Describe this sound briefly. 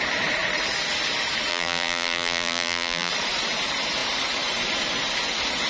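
Band sawmill running steadily as it saws a teak log, with a constant machine drone and a tone near the top.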